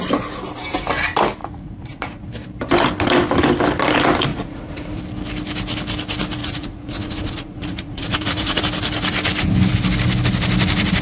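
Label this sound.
brush scrubbing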